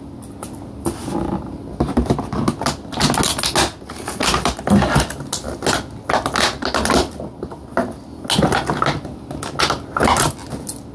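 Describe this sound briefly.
Plastic toy pieces and packaging being handled.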